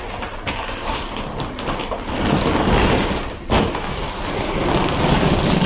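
Crumpling, rubbing and rustling of a deflated vinyl pool-toy inflatable as it is gathered and squeezed by hand, in uneven swells, with one sharp click nearly four seconds in.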